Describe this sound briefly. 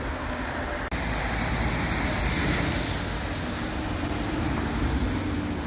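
Outdoor road traffic noise: a steady low rumble of traffic with a few vehicles swelling past now and then.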